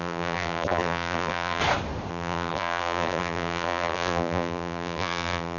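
Intermittent handling noises: a sharp click about a second in, then several short rustling scrapes.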